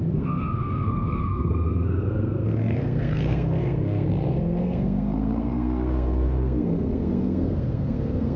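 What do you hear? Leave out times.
Enduro motorcycle engine running at steady road speed, with sudden jumps between riding clips.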